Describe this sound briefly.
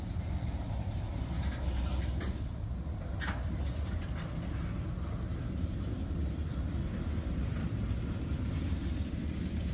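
Freight train of tank cars rolling past close by.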